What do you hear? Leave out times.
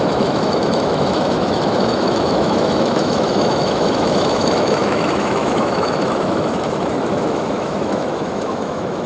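N gauge model train running on the layout's track: a steady rumble of wheels on rails with a thin high whine that rises slightly in pitch.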